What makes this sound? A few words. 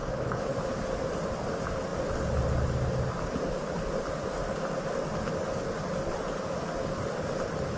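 room tone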